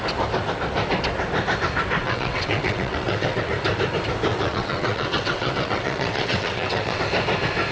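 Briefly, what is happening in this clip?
Narrow-gauge K-36 2-8-2 steam locomotive 488 working eastbound toward Cumbres Pass, its exhaust beating in a fast, even chuff.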